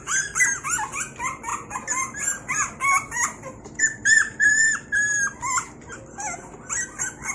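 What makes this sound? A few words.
puppy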